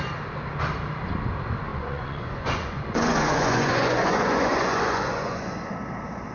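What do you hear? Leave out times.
Distant jet airliner climbing out after take-off, a steady low rumble.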